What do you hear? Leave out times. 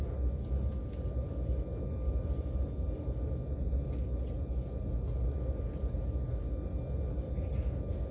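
Inside the cabin of an Airbus A320-family airliner rolling on the ground before takeoff: the jet engines and the roll make a steady low rumble, with a thin steady whine above it and a few faint ticks.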